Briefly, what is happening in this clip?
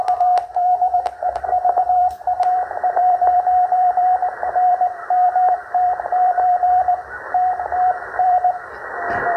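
Shortwave receiver audio from a RadioBerry software-defined radio tuned to the 40-metre amateur band's CW segment: a Morse code signal heard as a beat tone of about 700 Hz, keyed on and off over band static.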